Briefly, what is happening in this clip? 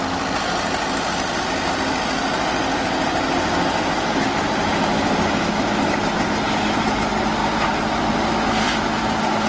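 Diesel engine of a 1959 Menck M60 cable excavator running steadily while the machine works its clamshell grab.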